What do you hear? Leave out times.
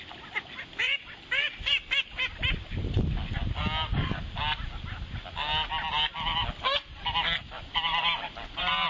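A flock of call ducks quacking loudly and over one another in rapid runs of short, high calls.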